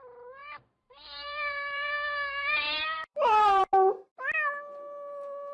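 Domestic cat meowing: a series of drawn-out meows, one long and steady, then a shorter, louder meow falling in pitch about three seconds in, then another long one.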